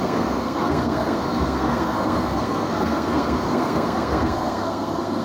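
Samsung Eco Bubble front-loading washing machine tumbling a wet load of bedding during the first rinse: a steady rumble of the turning drum and sloshing water, with a few dull thumps.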